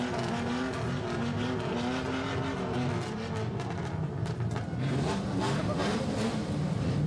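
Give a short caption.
Car engine with a straight-pipe exhaust idling.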